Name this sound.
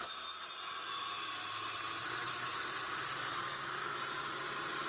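blender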